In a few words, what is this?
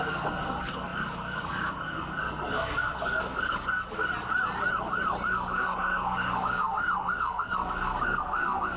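siren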